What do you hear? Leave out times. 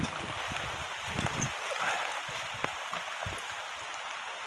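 Steady rain falling on forest foliage, an even hiss.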